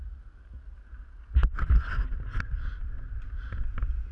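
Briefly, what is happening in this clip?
Mountain bike rattling over stone paving, picked up by a camera mounted on the handlebars, with wind rumble on the microphone.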